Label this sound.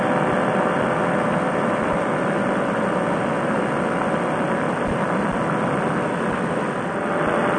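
paramotor engine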